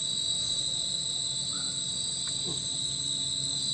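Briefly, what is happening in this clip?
Forest insect chorus, a continuous high-pitched steady drone with a pulsing rhythm woven through it.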